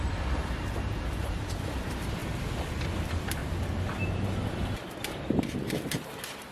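Metal spatula scraping and tapping on a steel egg-bread griddle, with a few sharp clicks in the last few seconds. Under it runs a low steady rumble that drops away about five seconds in.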